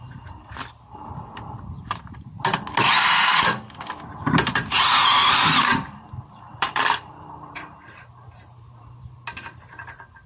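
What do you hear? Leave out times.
Cordless impact wrench spinning on and tightening a van's wheel nuts to refit the wheel, in short runs.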